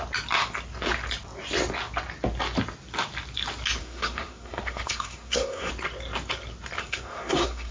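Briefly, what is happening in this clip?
Close-miked eating sounds from rice cake and dumpling soup.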